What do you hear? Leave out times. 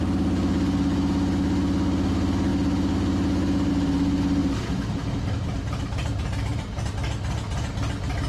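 2001 Harley-Davidson Heritage Springer's carbureted Twin Cam 88B V-twin idling, freshly rebuilt and running on choke shortly after a cold start.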